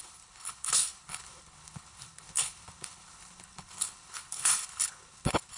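UNO playing cards laid down one by one onto the discard pile on a glass tabletop: three sharp clicks, the loudest about four and a half seconds in, with faint rustling and ticking of cards being handled between them.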